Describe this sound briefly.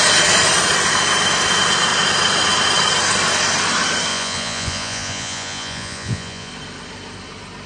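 Holden VX Commodore's 3.8-litre Ecotec V6 running, heard up close as the recorder moves around the car. It is loudest at the open engine bay, where the intake draws through a cone pod air filter.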